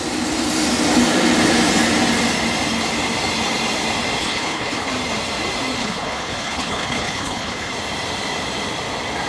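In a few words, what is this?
train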